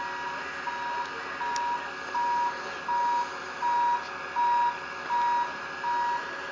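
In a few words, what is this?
warning beeper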